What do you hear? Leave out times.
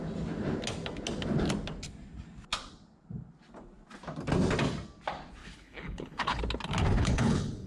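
Scattered clicks and knocks.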